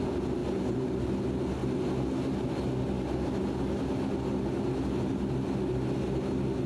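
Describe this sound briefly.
Turboprop engines and propellers of a DHC-8 Q400 heard from inside the cabin beside the propeller.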